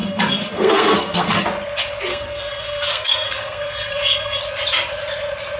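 Knocks and clatter of a metal cooking pot being lifted off a clay wood-fired stove and set down, loudest about a second in, over a faint steady hum. Birds chirp in the background.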